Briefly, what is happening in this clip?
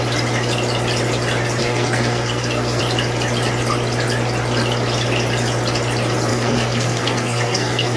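Reef aquarium's water circulation running: steady trickling and dripping water over a constant low pump hum.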